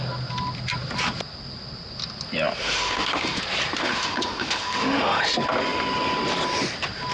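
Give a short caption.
Knocks and thumps of a large barramundi being handled and laid on a measuring mat on a boat deck.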